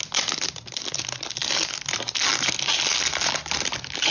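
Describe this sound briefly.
Foil trading-card pack, a Panini National Silver Pack, being torn open by hand.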